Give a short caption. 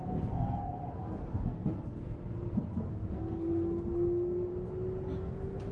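Keikyu New 1000 series train with Toyo IGBT-VVVF inverter pulling away, heard from inside the car: over the steady rumble of the running train.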